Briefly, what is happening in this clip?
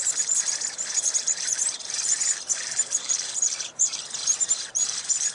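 Common blackbird nestlings begging for food.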